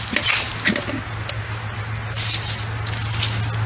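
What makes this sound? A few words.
dry leaves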